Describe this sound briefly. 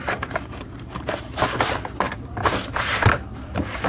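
Carded Hot Wheels die-cast cars in plastic blister packs being handled and shuffled: irregular crinkling rustles and clacks of plastic blisters and card backs.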